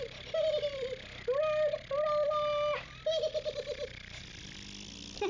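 High-pitched laughter from a puppet character's voice, in several bursts with a drawn-out note, ending in a quick run of short 'ha's about three seconds in.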